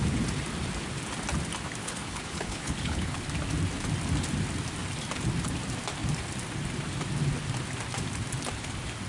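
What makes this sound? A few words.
thunderstorm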